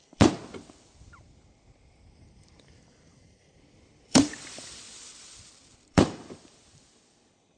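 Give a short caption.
Five-inch canister firework shells firing in sequence from a rack.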